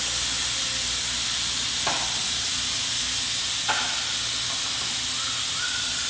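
Air-powered vacuum brake bleeder hissing steadily as it sucks brake fluid and air out of a motorcycle's front caliper through the opened bleeder screw, with two light clicks about two and four seconds in.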